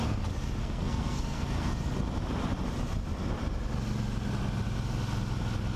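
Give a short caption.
Motorcycle engine running at low speed as the bike rolls slowly along, with steady road and wind noise.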